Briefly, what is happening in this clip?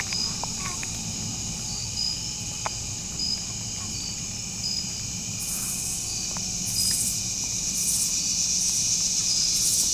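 Insect chorus of crickets and other night-singing insects in the woods.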